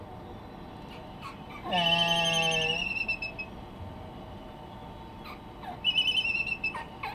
United States Minor Outlying Islands - Laysan albatross dancing ...
Sand Island ... Midway Atoll ... laysan albatross dancing ... background noise from voices ... carts ... a distant fire alarm ... Sony ECM 959 one point stereo mic to Sony Minidisk ...